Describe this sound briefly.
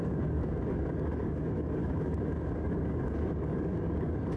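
Steady cabin noise of a jet airliner in flight, heard from inside at a window seat: engines and rushing air make an even low rumble with a steady low hum.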